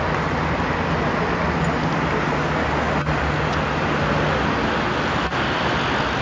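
Steady city traffic roar with a low hum, broken by two very brief dropouts in the sound, about three and five and a half seconds in.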